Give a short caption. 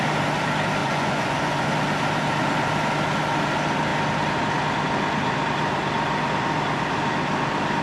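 Fire engine's diesel engine running steadily at close range: a loud, unchanging drone with a constant hum.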